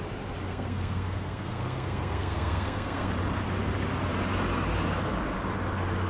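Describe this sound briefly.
Street traffic.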